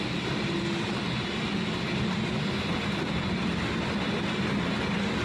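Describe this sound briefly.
An H0 model train running on the layout's track out of sight, a steady rumble and hiss with a low hum that slowly grows louder as it approaches.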